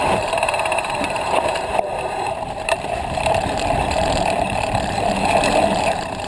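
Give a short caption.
Mountain bike riding down a dirt singletrack, heard from a camera mounted on the bike: a steady rush of wind buffeting the microphone and knobby tyres rolling over dirt and rocks, with scattered sharp clicks and rattles from the bike.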